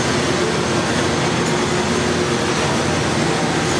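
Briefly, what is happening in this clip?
Steady machinery noise in the engine room of the steamboat Natchez, its steam plant running to drive the stern paddlewheel: a constant loud noise with several steady hums through it.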